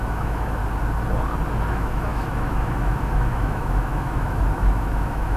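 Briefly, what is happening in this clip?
Steady low rumble of a car's engine and tyre noise heard from inside the cabin while driving.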